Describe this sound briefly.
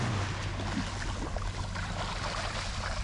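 Small waves washing up the sand in the shallows, with wind buffeting the microphone, and a hooked shark splashing in the shallow wash.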